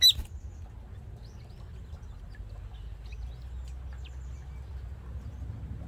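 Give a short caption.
A small bird giving three short, sharp, high calls.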